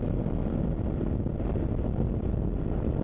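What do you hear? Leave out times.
Steady wind rush over the microphone mixed with motorcycle engine and tyre noise while riding on a highway, even in level throughout.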